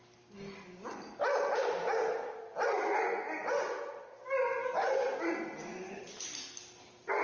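A dog barking loudly and repeatedly in long, drawn-out barks, starting about one and a half seconds in.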